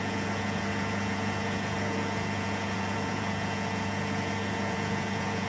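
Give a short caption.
Metal lathe running steadily with a constant motor and gearing hum, turning a small workpiece down on a light finishing cut to its final diameter.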